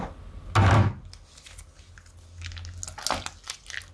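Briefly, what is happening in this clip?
Clear glossy slime with small black beads being squeezed out of a plastic piping bag: irregular crackles, squelches and plastic crinkles.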